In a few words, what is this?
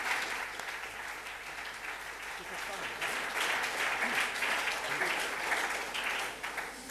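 applause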